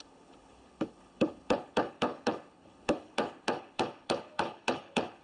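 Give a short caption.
Hammer nailing into a timber cabinet frame.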